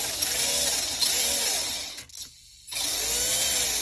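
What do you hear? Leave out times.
Kyosho Mini-Z Buggy's small electric motor and gear drivetrain whining as the throttle is worked with the wheels spinning free. It goes in several bursts with short pauses.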